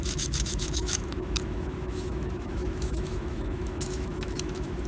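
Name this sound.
sandpaper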